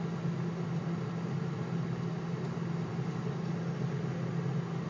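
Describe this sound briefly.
Steady cabin noise inside a jet airliner on the ground with its engines at idle: an even low drone under a constant hiss, with no spool-up.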